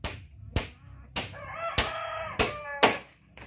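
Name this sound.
hammer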